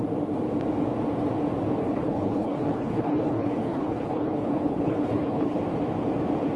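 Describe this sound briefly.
Steady in-flight cabin drone of an airliner.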